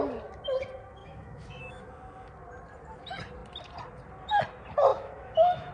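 Young coonhounds yelping and whining at the foot of a tree, learning to tree. A couple of short yelps open it, then after a quieter stretch a run of sharp barks, about two a second, starts about four seconds in.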